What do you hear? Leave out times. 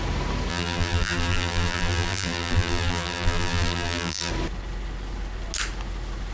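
Nagant revolver being loaded by hand.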